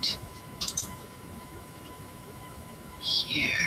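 A few soft computer mouse clicks in the first second, starting a screen share, then near quiet with a faint steady tone in the background.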